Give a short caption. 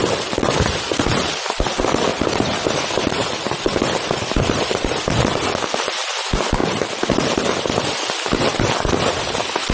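Close-range fireworks display: a dense, continuous crackling and popping from many crackling-star shells, with frequent louder bangs of bursting shells mixed in.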